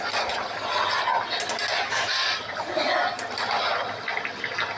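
A spatula scraping and clinking against a metal pan while stirring a thin egg-and-potato curry, with scattered sharp clicks.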